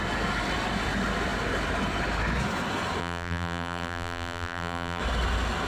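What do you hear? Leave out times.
Heavy diesel machinery running steadily under load: a tracked excavator working alongside a loaded log lorry on a steep, slippery slope.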